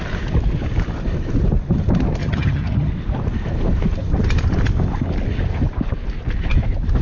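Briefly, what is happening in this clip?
Wind buffeting the microphone over the running rumble and rattle of a Specialized Demo 8 downhill mountain bike ridden fast down dirt singletrack, with frequent short knocks and clatters as it hits roots and bumps.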